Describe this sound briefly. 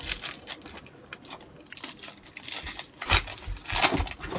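A trading-card pack's foil wrapper being torn open and crinkled by hand.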